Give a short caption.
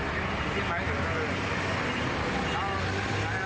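Steady street traffic noise, with a person's voice faintly heard over it.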